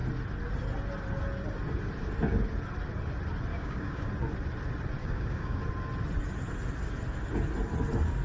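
Bombardier Innovia Monorail 300 train running between stations, a steady rumble of its rubber tyres on the concrete guideway and its drive, heard from inside the car, with a couple of brief knocks.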